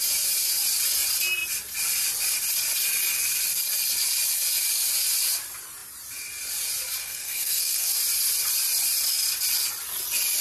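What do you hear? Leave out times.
Vintage Aurora Vibrator HO slot cars racing: a harsh, buzzing rasp from their vibrating-reed drives.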